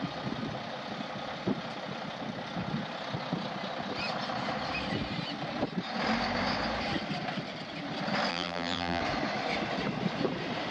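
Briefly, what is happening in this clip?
Mack semi truck's E7 six-cylinder diesel engine running, with wind buffeting the microphone.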